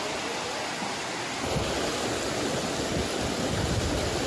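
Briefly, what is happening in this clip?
Steady rush of water from a spring-fed stream.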